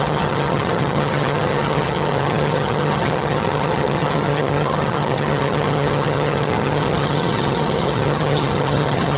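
Modified super/pro stock pulling tractor's engine idling steadily at the end of its pull.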